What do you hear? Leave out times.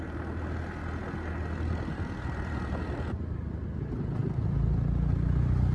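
Heavy wind and road rumble while riding a scooter.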